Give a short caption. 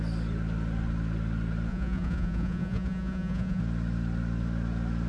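A vehicle engine running steadily at an even, unchanging pitch.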